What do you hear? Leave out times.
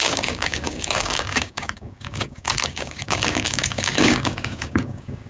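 Foil trading-card booster pack (Yu-Gi-Oh! Lightning Overdrive) crinkling and crackling as it is handled and torn open.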